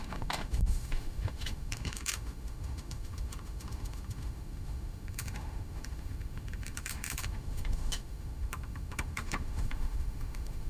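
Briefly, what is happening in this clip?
Screwdriver driving T25 Torx screws into a motorcycle's plastic throttle housing: a long run of small, rapid clicks.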